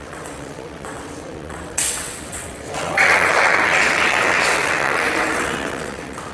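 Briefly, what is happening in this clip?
Table tennis rally: the celluloid ball clicking off bats and table in quick alternation.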